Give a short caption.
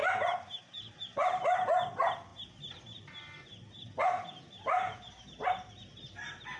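Chickens calling in short repeated bursts, in about four groups, over a constant high peeping of ducklings.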